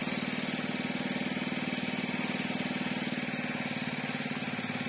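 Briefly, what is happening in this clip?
Engine on a fishing boat running steadily at one unchanging speed, a constant low drone.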